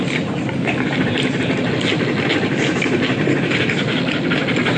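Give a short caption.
A German Shepherd dog panting steadily at close range.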